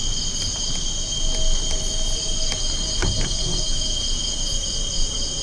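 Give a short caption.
Chorus of insects, several steady high-pitched buzzes layered with a fast, even pulsing trill, with a few faint knocks among them.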